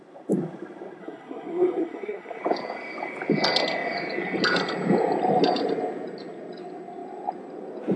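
Dark, droning sound-design ambience with a low rumbling texture that swells and fades, punctuated by a few sudden hits.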